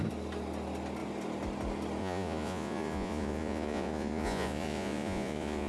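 Cub Cadet XT1 LT46 riding mower's engine running steadily while driving, with a few short low thumps along the way.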